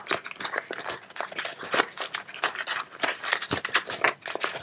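Euro banknotes and a paper envelope rustling and crinkling as they are handled and slid together, in quick irregular crisp clicks.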